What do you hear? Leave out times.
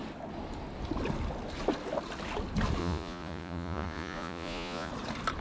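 Wind buffeting the microphone over water lapping against jetty rocks. A hooked crevalle jack thrashes and splashes at the surface, with louder surges now and then and scattered knocks and clicks.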